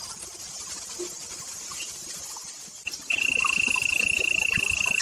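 An insect's steady, high-pitched buzzing call starts abruptly about three seconds in and holds on one pitch, breaking off briefly near the end before resuming.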